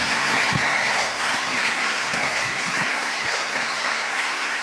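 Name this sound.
audience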